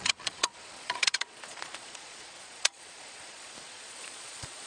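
PGW Coyote bolt-action rifle being handled: a quick run of clicks and clacks in the first second and a half, then one sharp clack a little before the middle. A steady hiss follows.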